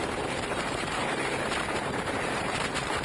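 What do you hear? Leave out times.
Small two-bladed helicopter running close by, a steady rotor and engine hum.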